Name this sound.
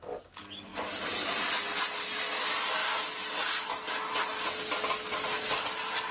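vacuum cleaner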